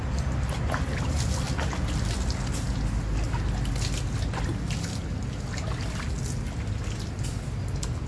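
Water being poured over a puppy during a bath, splashing and dripping onto the puppy and the wet concrete in many short splashes.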